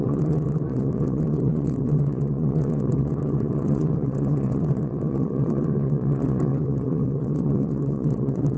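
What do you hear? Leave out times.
Subaru rally car engine running hard at speed on a gravel stage, heard from inside the cabin, steady throughout with a constant crackle of gravel under the tyres.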